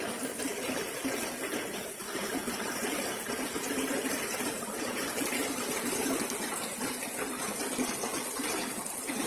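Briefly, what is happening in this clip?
Creek water running steadily over a low concrete sill and shallow gravel riffles. A brief low rumble.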